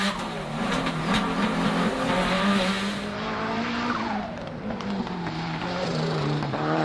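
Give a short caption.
Turbocharged 2.0-litre four-cylinder engine of a 500 hp modified Lancia Delta Integrale Evoluzione, heard from inside the cabin under hard track driving. The note rises and drops in pitch over and over as the car accelerates and lifts off for corners.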